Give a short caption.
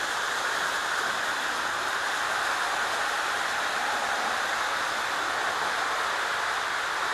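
O gauge model train rolling on three-rail track.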